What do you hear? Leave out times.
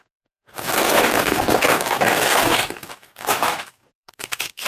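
Close-up sound of someone eating crunchy biscuits.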